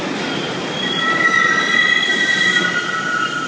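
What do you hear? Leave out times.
New York City subway train slowing into a station, squealing in several steady high tones over the rumble of the cars.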